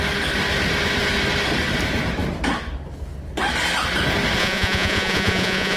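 A 2004 Honda Reflex scooter's electric starter cranks its cold single-cylinder engine: a steady whirring churn. The starter lets go for about a second a little before halfway, then cranks again. This is a cold start at 14°F with the starter enrichment circuit and no throttle; the cold-soaked engine is slow to catch and needs extended cranking.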